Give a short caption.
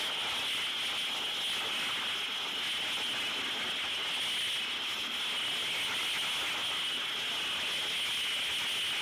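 Propane tank fire jetting a tall column of burning gas, heard as a loud, steady rushing hiss, mixed with the spray of a fire hose stream playing on the tank.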